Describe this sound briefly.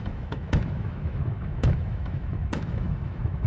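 Fireworks display: a continuous low rumble of bursting shells with about half a dozen sharp, loud cracks spread through it.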